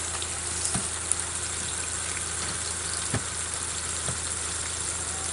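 Steady hiss of flowing stream water, with a couple of faint knocks about one and three and a half seconds in.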